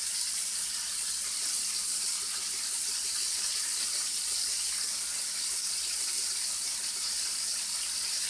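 Beef short ribs sizzling in a skillet: a steady, even frying hiss.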